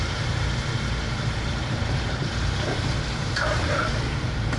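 Spice paste sizzling in a steel pot as taro corms are stirred through it with a metal spoon, with a couple of brief scrapes in the second half. A steady low hum runs underneath.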